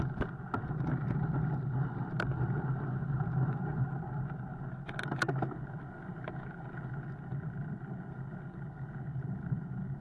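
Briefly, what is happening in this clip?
Steady rumble of a fat bike being ridden, with scattered clicks and knocks throughout.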